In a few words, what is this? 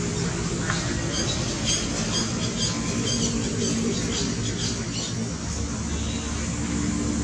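monkey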